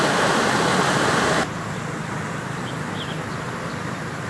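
Water pouring over a small concrete weir, a loud steady rush. About one and a half seconds in it cuts abruptly to the quieter steady flow of a shallow creek.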